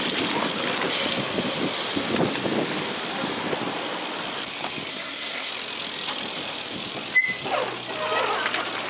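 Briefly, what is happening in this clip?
BMX bike tyres rolling on concrete under a steady rush of wind on the microphone.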